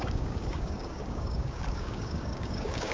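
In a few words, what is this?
oars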